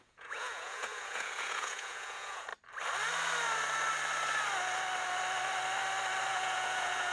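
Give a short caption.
Makita XCU03Z 36-volt brushless cordless chainsaw cutting into a stump, with a steady electric whine. The pitch sinks as the chain bites into the wood and the motor takes the load.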